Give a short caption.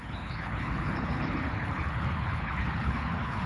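Wind buffeting the microphone.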